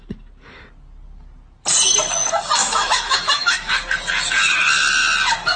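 Laughing in quick repeated bursts that starts suddenly about one and a half seconds in, after a quiet opening.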